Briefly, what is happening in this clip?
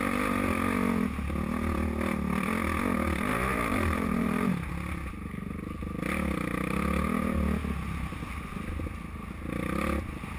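Dirt bike engine revving up and down as it is ridden hard over a rough dirt trail, heard from the rider's helmet camera.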